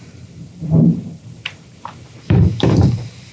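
Steam iron knocking and thudding on a padded pressing board as a denim hem is pressed, with two heavy thuds about two and a half seconds in as the iron is set down.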